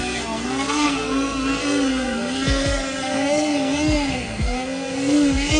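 RC floatplane's motor and propeller whining, the pitch wavering up and down as the throttle and flight path change. Near the end a sharp hit as the plane strikes the water, and the motor sound cuts off.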